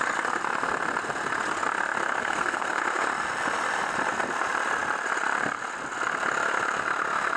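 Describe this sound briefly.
Cordless reciprocating saw cutting through a hard firewood log.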